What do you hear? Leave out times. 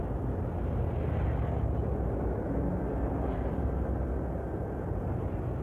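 Steady low rumble of road traffic close behind an intercity coach bus.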